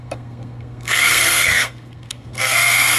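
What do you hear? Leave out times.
Handheld power drill-driver run in six short bursts, two of them very brief, each spinning up in pitch, as screws are driven into the sheet-metal blower housing.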